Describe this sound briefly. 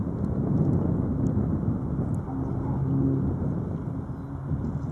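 Boeing B-17G Flying Fortress's four Wright Cyclone radial engines running throttled back through the landing and roll-out, mixed with wind noise on the microphone.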